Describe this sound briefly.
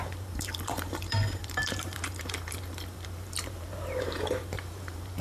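A person chewing food close to a condenser microphone, with many short, irregular wet mouth clicks.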